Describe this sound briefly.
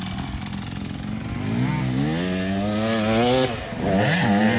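Dirt bike engine revving as it rides a motocross track.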